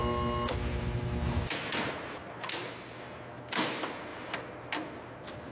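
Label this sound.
hydraulic fittings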